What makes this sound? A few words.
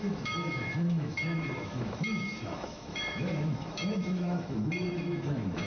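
steam whistle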